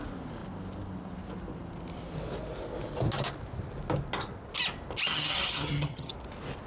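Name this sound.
power drill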